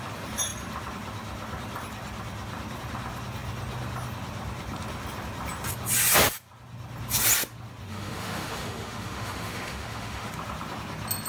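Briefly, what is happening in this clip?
Workshop background of a vehicle engine running steadily.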